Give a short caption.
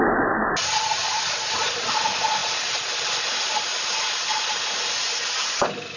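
Air plasma cutter (Lotus LTP5500D on 240 V) cutting eighth-inch steel plate: a steady hiss of the arc and air.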